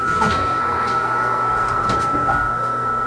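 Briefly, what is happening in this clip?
Steady electrical hum and whine from a stationary E129 series electric train's onboard equipment, several fixed tones held without change in pitch.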